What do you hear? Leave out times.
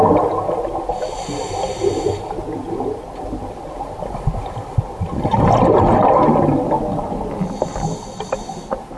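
Scuba diver breathing through a regulator underwater.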